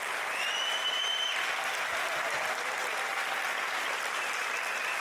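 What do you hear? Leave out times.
A large congregation applauding steadily, with a few voices calling out over the clapping.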